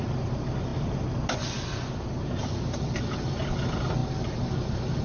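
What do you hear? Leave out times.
Truck engine idling steadily, heard from inside the cab.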